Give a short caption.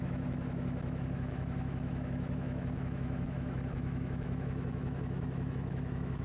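Fishing boat's engine running steadily with a constant low hum.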